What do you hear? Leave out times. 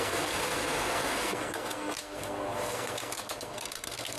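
Softgel capsule encapsulation machinery running.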